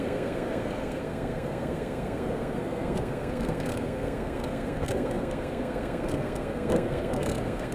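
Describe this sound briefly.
Car engine, heard from inside the cabin, pulling away from a stop.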